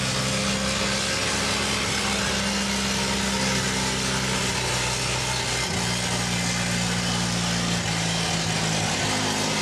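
Pulling tractor's engine idling loud and steady while being warmed up, its tone briefly shifting about six seconds in.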